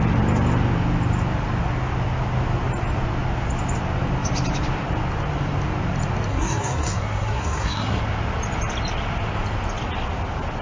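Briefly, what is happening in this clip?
Outdoor ambience: small birds chirping here and there, short high calls, over a steady low rumble.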